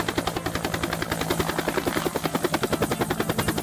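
Helicopter in flight, its rotor beating in a rapid, even rhythm over a steady engine hum.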